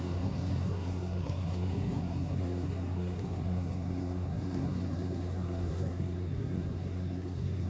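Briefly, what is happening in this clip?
Small Yanmar compact diesel tractor engine running steadily as the tractor drives across the lawn.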